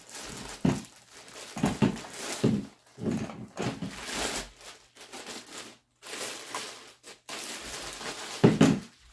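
Clear plastic packaging bag crinkling and rustling in irregular crackles as a bidet seat attachment is pulled out of it by hand. The loudest crackle comes about eight and a half seconds in.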